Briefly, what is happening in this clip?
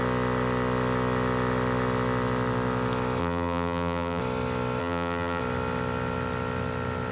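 Truck engine idling.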